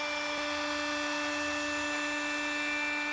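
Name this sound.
CNC router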